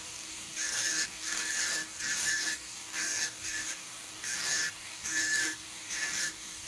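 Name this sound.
engraving drill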